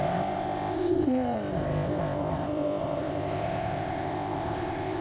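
A car engine accelerating, its pitch climbing steadily; about a second in it drops sharply, as at a gear change, then climbs again.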